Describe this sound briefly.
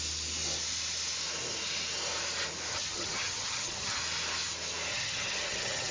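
Compressed air hissing steadily from an air hose, with an engine idling low underneath.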